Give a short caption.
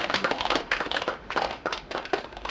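Small audience applauding.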